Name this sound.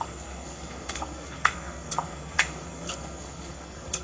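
spoon and bowl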